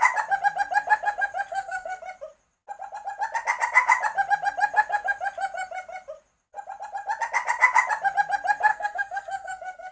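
Asian palm civet in heat giving its mating call: a rapid pulsing trill that rises in pitch at the start of each bout, holds level and drops at the end. The bouts last about three and a half seconds each and repeat with brief silences between them.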